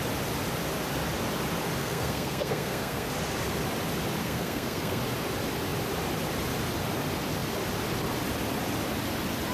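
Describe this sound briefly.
Loud, steady rush of a river cascade pouring through a narrow sandstone slot canyon.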